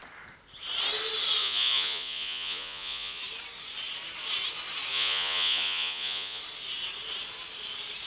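JJRC H31 toy quadcopter's motors and propellers starting up about half a second in, then a steady whine while it hovers, its pitch wavering slightly up and down as the motor speeds are adjusted.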